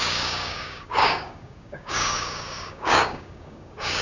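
A man breathing deliberately and rhythmically close to a lapel microphone: a long breath followed by a short sharp one, twice, about every two seconds.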